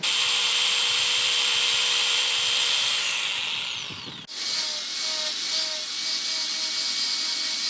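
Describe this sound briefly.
Electric jigsaw cutting a strip of wood, its motor running steadily with a high whine, stopping and starting again in two runs.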